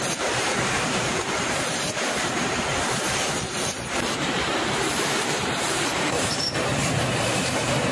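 Small machine tools running while cutting brass plug pins, a drilling or pressing head and then a lathe, making a loud, steady mechanical running noise.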